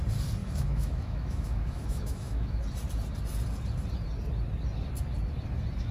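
Outdoor background: a steady low rumble with faint, short high-pitched chirps scattered through it.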